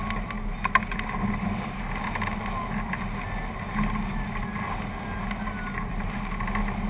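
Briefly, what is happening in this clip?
Wind rushing over a microphone mounted on a hang glider in flight, a steady low buffeting rumble.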